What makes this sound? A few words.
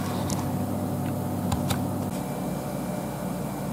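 hum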